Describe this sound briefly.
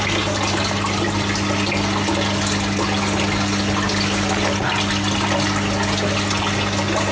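Aquarium water bubbling and trickling, full of tiny pops from rising air bubbles, over a steady low hum of the tank's equipment.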